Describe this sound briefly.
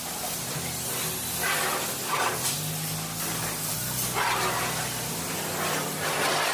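A cloth wiping across a sheet-metal panel in separate strokes, each a short swish, over a steady low hum.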